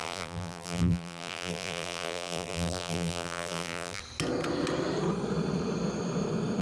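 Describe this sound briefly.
Paper crumpling and lumps of mesquite charcoal shifting inside a metal chimney starter.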